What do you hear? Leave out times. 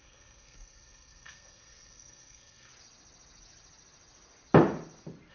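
A metal climbing stick is set down on a plywood workbench.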